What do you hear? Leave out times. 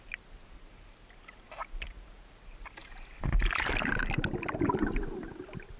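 Lake water at the surface: faint water sounds with a few sharp clicks.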